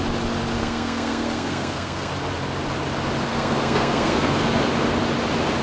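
Ocean surf washing onto a beach: a steady rush of breaking waves that swells about four seconds in.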